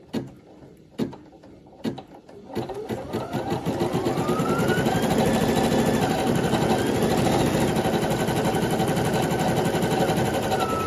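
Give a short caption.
Brother Innovis NV880E embroidery machine stitching out text.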